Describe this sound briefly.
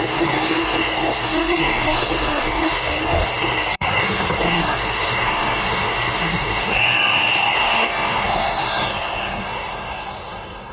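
Electric hand mixer running, its twin wire beaters whirring through a thin egg, sugar and milk mixture in a glass bowl.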